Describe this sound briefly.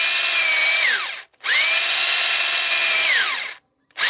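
A 900-watt electric drill boring into a wooden plank with a flat spade bit. The motor whine starts loud as the bit bites into the wood.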